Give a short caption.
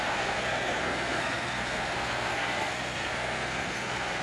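Continuous roar of a ruptured natural-gas main burning, mixed with the running engines of fire apparatus.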